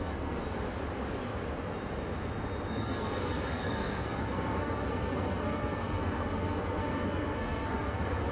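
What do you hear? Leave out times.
Long CP freight train rolling past: freight cars' steel wheels running over the rails in a steady rumble.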